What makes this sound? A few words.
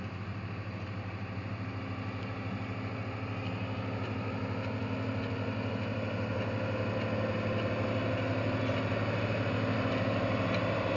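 tractor engine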